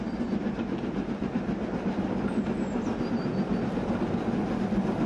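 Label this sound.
steam train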